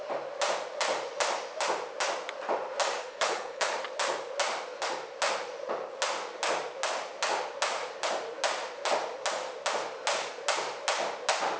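Skipping with a jump rope on a wooden floor: a steady run of sharp taps, about three a second, as the rope strikes the floor and the feet land on each turn.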